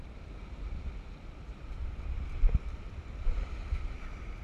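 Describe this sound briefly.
Wind rumbling on the microphone over small waves washing onto a pebble shore.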